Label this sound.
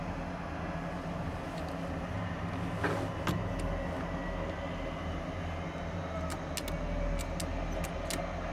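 control stick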